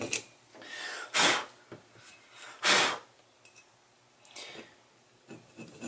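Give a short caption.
Hand file rasping on an aluminium TBI throttle body casting, taking off leftover casting flash.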